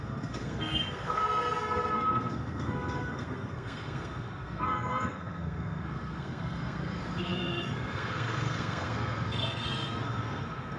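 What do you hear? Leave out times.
Road traffic with vehicle horns honking several times.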